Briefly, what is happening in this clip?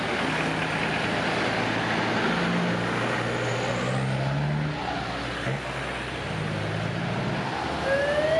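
A line of off-road vehicles drives slowly past, engines running over a steady hiss of tyres on a wet road.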